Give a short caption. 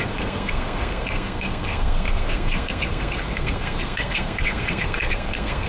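A cat chewing flaked fish.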